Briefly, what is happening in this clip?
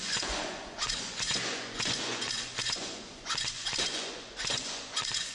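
Airsoft rifle firing at balloons, mixed with balloons popping and running footsteps on a debris-covered floor. The result is a dense, irregular run of sharp knocks and thuds.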